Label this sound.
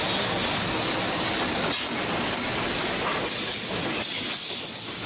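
freight train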